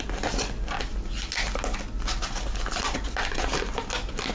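Paper wrapper of a 1991 Fleer basketball card pack being torn open and crinkled by hand, a run of irregular sharp crackles and rips.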